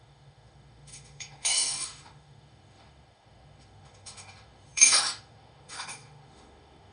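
A spoon clinking and rattling in a mug of bangles in a few short bursts, the loudest about one and a half seconds in and again about five seconds in.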